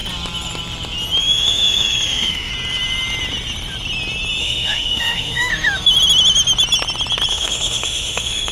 Laysan albatross soundscape ... Sand Island ... Midway Atoll ... laysan calls and bill clapperings ... warm ... slightly blustery morning ...